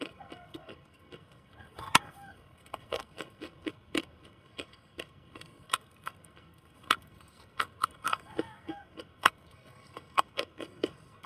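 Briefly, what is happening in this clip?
Close-up crunching and chewing of dry white edible clay (Hyderabadi khadi).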